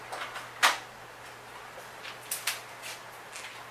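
Plastic dry-erase markers clicking and knocking against each other and the whiteboard tray as they are picked through: a few short sharp clicks, the loudest about a second in and two more close together past the middle.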